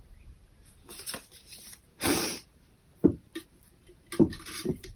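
Paper slips being handled: a short paper rustle about two seconds in as a folded slip is opened. Then a hand reaching into a glass jar of paper slips, with a few light knocks against the glass.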